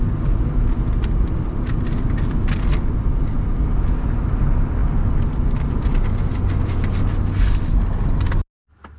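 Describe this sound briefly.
2009 Ford F-250 pickup driving, a steady engine and road drone with scattered clicks and knocks.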